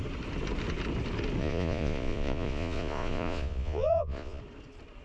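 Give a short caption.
Mountain bike ridden fast down a dirt trail.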